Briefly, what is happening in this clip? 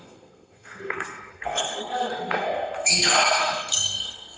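Table tennis ball played back and forth in a rally: sharp, irregular clicks of the celluloid ball striking the bats and bouncing on the table.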